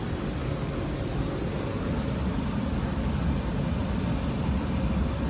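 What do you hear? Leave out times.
Steady, loud rumble and rush of air inside the cabin of a small single-engine propeller plane in flight.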